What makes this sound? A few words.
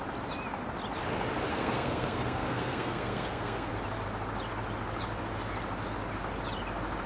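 traffic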